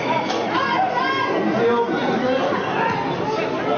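Several voices overlapping at a football match, players and spectators calling out and chattering with no clear words.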